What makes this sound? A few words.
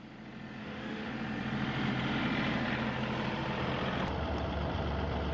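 tractor engine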